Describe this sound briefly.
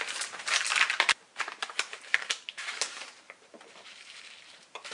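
Foil soup sachets and kitchen containers being handled on a counter.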